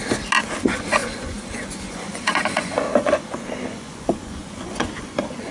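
Scattered light clicks and plastic knocks from handling the door wiring-harness connector and rubber grommet of a VW Golf 5, with a quick run of several clicks about two and a half seconds in.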